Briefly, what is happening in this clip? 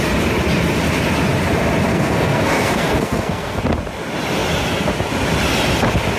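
Long freight train of bogie hopper wagons rolling past at close range over a steel truss railway bridge: a steady loud rumble with the clickety-clack of wheels over the rail joints.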